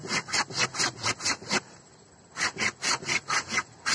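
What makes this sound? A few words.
pruning saw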